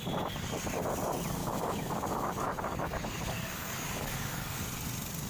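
Road traffic passing on the bridge deck, a steady rumble of engines and tyres, with wind buffeting the microphone.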